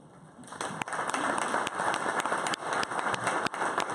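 Audience applauding, breaking out about a second in and carrying on as a dense patter with some sharp single claps standing out.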